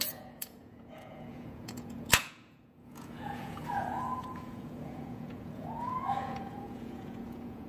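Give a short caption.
An aluminium can of Mountain Dew Kickstart being cracked open: a couple of small clicks.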